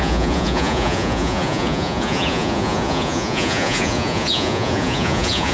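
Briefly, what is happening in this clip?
Creekside outdoor ambience: a steady hiss of flowing water and air with scattered short high bird chirps and small clicks.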